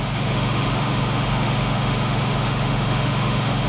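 Steady low hum in the recording, even and unchanging, with a few faint mouth clicks from chewing in the second half.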